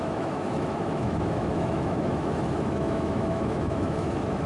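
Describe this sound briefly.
Wind buffeting the microphone, a fluctuating low rumble over a steady hum with a faint constant tone.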